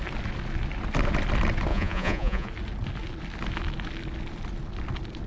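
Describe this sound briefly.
Wind buffeting the microphone of a camera on a moving bicycle, a steady low rumble, with the bicycle's tyres crunching over a gravel path.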